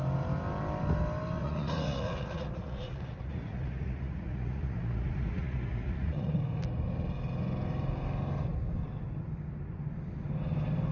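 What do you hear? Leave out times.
Ford Mustang Coyote 5.0 V8 and a Dodge Challenger pulling away from a stoplight, heard from inside a following car's cabin.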